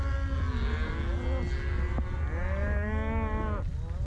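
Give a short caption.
A herd of cattle, cows and calves, mooing and bawling, many calls at different pitches overlapping, over a steady low rumble.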